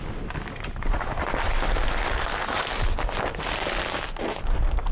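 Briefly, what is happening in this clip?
Thick fabric of a Moonshade portable awning rustling and crinkling as it is unfolded and pulled out by hand.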